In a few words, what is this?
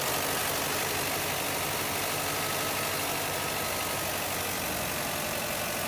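tractor engine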